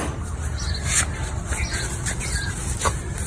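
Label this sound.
puppy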